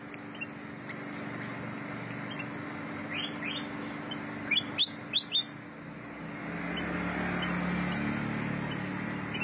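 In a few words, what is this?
bulbul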